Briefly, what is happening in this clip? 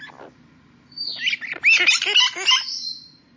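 Blue-crowned conure calling.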